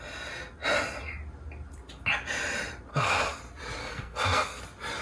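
A man breathing hard and gasping, about five deep breaths each a second or so apart, as he recovers from exhaustion after a near-maximal heavy bench-press set.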